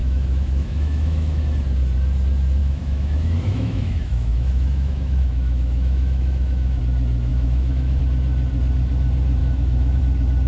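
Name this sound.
truck engine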